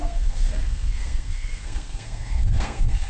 Puerto Gaitán, Meta, Colombia - Hogar Los Amigos ICBF-Resguardo Sikuani de Wacoyo
Audio grabado en el hogar Los Amigos de Instituto Colombiano de Bienestar Familiar el miércoles 30 de julio de 2014 en el marco del Proyecto Piloto de Investigación, Sonoridad Sikuani, del Plan Departamental de Música del Meta.